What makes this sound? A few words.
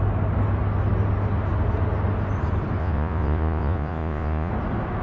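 outdoor ambience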